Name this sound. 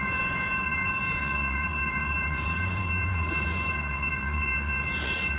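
crossing bell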